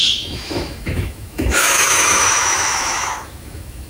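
A faint, long breath out lasting under two seconds, starting about halfway in, from a woman holding a forearm balance.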